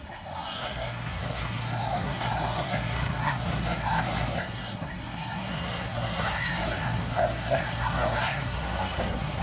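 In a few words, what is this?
lawnmower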